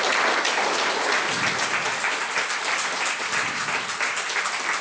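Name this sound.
audience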